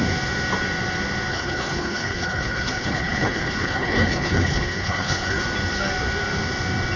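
Passenger train coach rolling slowly into the station, heard from inside: a steady low rumble of wheels on rail with a steady high whine, and a few knocks over rail joints, the strongest about four seconds in.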